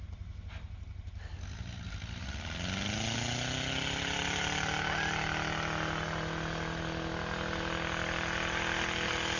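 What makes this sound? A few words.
snowcat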